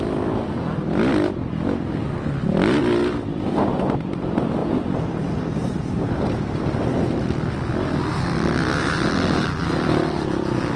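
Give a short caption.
Motocross bike engine revving hard at race pace, heard close from the rider's own camera. The pitch climbs and drops back again and again as the rider accelerates, shifts and rolls off for turns on a rough dirt track.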